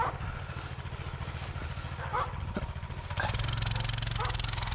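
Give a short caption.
Small pit bike engine idling steadily, with a plastic snow shovel scraping and pushing through packed snow and giving scattered knocks.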